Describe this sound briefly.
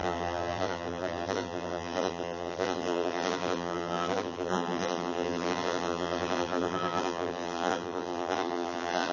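CSX intermodal freight train passing close by.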